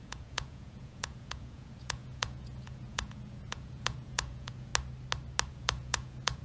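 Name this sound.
phone screen tapping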